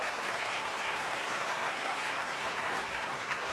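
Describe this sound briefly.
Audience applauding.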